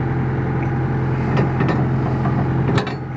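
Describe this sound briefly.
Tractor engine idling steadily, with a few sharp clicks and knocks scattered through.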